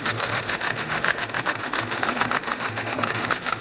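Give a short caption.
Stepper motors of a CoreXY sand-drawing CNC machine running steadily as it traces a pattern, a continuous mechanical whirr with a fine, rapid chatter.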